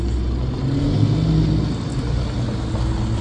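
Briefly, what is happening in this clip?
Electric motor and gearbox of a radio-controlled scale crawler pickup whining as it creeps over rock, the pitch rising and falling with the throttle.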